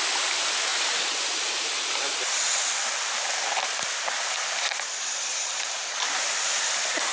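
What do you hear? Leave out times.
Water of a small rocky mountain creek running steadily.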